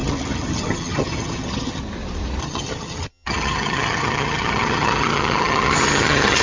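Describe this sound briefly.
Vehicle engine running: a low rumble heard from inside a moving vehicle.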